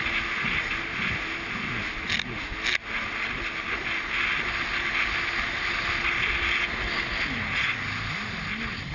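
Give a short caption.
Yamaha personal watercraft (jet ski) engine running under throttle, with heavy wind and water rush over the hull and the camera.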